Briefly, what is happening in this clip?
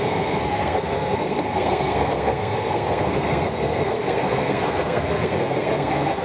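Coaches of an Indian Railways express train running past at close range: the steady, loud noise of steel wheels rolling on the rails.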